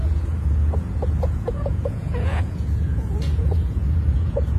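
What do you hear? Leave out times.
Hens clucking in short, repeated calls, some rising in pitch.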